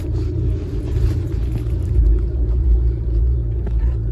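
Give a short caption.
Low, steady rumble of wind and the moving chairlift on a phone's microphone during a chairlift ride, with a few faint clicks.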